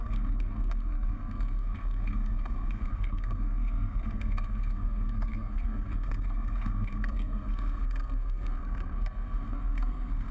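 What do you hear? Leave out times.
Steady wind and road rumble on a bicycle-mounted camera riding in city traffic, with the noise of cars driving alongside.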